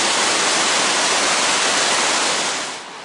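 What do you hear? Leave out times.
Iguazu Falls' cascades rushing as a loud, dense, even noise of falling water.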